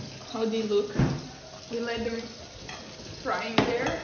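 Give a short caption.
People talking over shrimp sizzling in oil in a wok, with a few knocks of utensils against pans.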